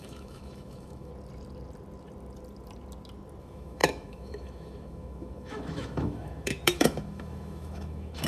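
Brewed coffee poured from a glass carafe into a glass mug, trickling and dripping. A sharp glass clink comes about three and a half seconds in, and a quick cluster of clinks follows near seven seconds.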